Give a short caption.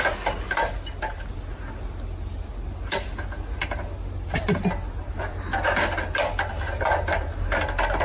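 Folding multi-purpose ladder-scaffold being reconfigured by hand: irregular clusters of clicks, knocks and rattles as its hinges, locks and metal parts are moved and set.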